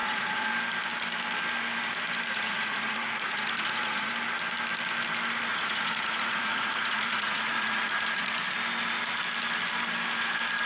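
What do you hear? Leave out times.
HO-scale model coal train, a long string of hopper cars rolling over the layout's track: a steady running noise of wheels on rails with a thin, steady high whine and a low hum underneath.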